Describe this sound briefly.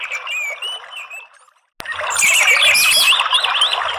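Dense birdsong, quick chirps and warbled phrases, over a steady rush of running water: a therapy and lure track for caged orange-headed thrushes.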